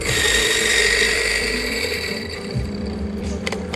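Mahlkönig electric coffee grinder running for about two seconds as it grinds a dose of coffee into a dosing cup. It starts just after the beginning and cuts off a little past halfway.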